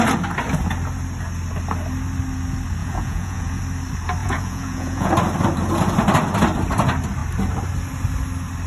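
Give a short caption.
JCB backhoe loader's diesel engine running steadily, with repeated irregular clattering knocks as its bucket scrapes up and tumbles interlocking paver bricks.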